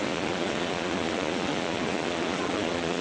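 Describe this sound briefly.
Steady rushing of river water, an even noise with no rhythm.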